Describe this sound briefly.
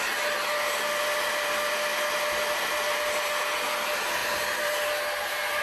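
Electric heat gun running steadily, a blower hiss with a steady whine, played over wet epoxy resin to pop surface bubbles.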